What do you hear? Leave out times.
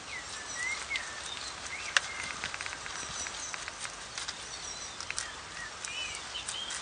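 Rabbit chewing carrot tops close to the microphone.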